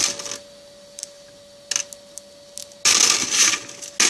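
Gravel and small pebbles clicking and rattling on a classifier's metal mesh screen as a hand sorts through them. There are a few sparse clicks, then a louder clatter of stones near the end.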